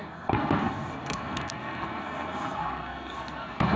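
Aerial fireworks shells bursting: two loud bangs close together about half a second in, a few fainter pops after them, and another loud bang near the end.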